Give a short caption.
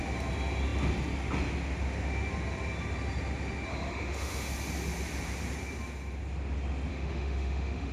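A train running through a station.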